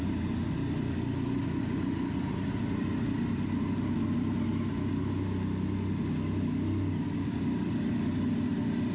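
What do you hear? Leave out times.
Sport motorcycle engine running at low speed.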